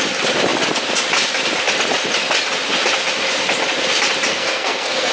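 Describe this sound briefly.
Railroad passenger car rolling along the track: a steady wheel-and-rail rumble with frequent irregular clacks.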